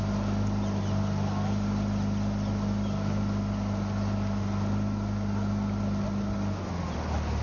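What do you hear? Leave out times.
Motorboat engine running at a steady speed.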